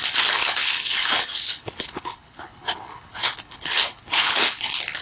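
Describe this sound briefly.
Wrapping of a small cardboard eau de toilette box crinkled and torn by hand as the box is opened.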